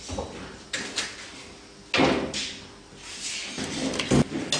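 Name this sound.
workshop tools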